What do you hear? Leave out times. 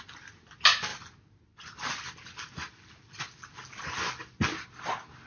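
Plastic shopping bags rustling and crinkling as items are rummaged through.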